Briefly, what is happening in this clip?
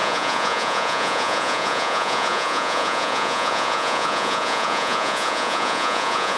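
American Pacemaker engine lathe rough-turning a steel workpiece: the spindle drive running under load while the tool takes a continuous cut. It makes a steady mechanical drone carrying many fixed tones, with no change in pace.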